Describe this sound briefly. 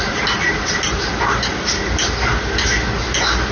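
Antique German pendulum clock movement ticking faintly and steadily as its escapement runs. The bim-bam strike is not sounding.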